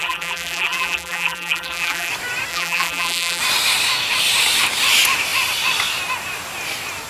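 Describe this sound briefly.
Inline skate wheels (Synergy 89A 72mm) rolling on a hard tennis-court surface.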